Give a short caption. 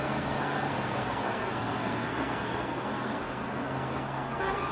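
Heavy vehicle engine running.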